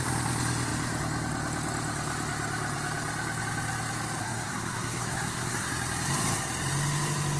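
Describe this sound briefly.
Ariel Square Four motorcycle's square-four four-cylinder engine running as the bike is ridden at low speed.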